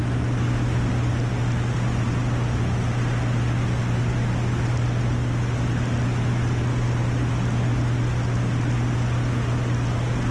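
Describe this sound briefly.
Piper Turbo Saratoga's turbocharged six-cylinder engine and propeller droning steadily in flight, a constant low hum under a heavy rush of wind noise on the outside-mounted camera.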